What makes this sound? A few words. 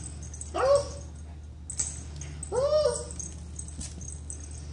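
pet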